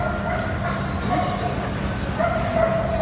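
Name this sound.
dog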